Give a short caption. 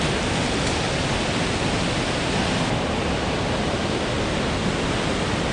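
Steady rushing of a waterfall and stream of white water, an even, unbroken noise of falling water.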